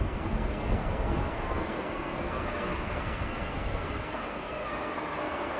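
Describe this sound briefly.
Boeing 747-400F's four jet engines running at taxi power: a steady whine that slowly rises and falls in pitch over a low rumble.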